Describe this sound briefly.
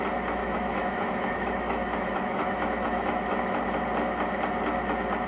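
South Bend metal lathe running under power feed, a boring bar taking a slow cut inside a spinning blank of unhardened A2 tool steel. A steady machine hum and whir.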